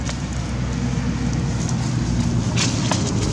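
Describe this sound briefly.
A steady low engine drone.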